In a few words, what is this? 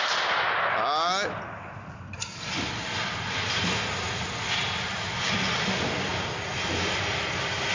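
gunshot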